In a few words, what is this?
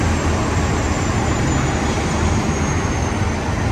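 traffic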